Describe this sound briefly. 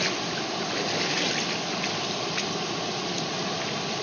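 Steady rush of a small waterfall and stream pouring into a pool, with a few short sharp sounds from a person moving in the water.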